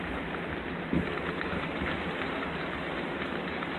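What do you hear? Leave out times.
Steady outdoor background noise, an even hiss.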